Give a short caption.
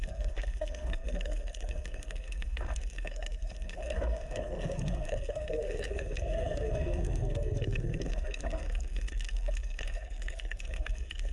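Underwater sound on a scuba dive.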